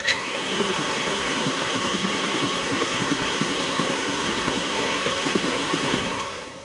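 Electric stand mixer switched on, its motor whirring up to speed within about a second and running steadily while the beater churns through mashed potatoes with soft, irregular thumps. Near the end it is switched off and winds down.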